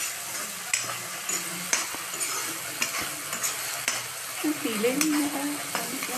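Tomato masala gravy sizzling in hot oil in a kadhai, stirred with a spatula that scrapes and clicks against the pan every so often. A brief wavering tone comes in about four and a half seconds in.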